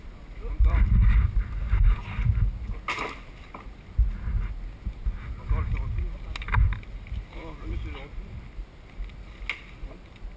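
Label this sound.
branches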